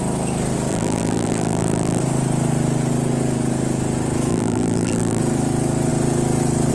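Craftsman 13.5 hp mid-rear-engine riding mower's engine running steadily while the mower is driven in reverse, with the mower blades not yet engaged.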